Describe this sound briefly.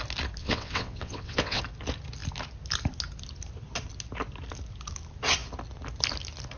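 Close-miked mouth sounds of a person chewing spicy sauced octopus.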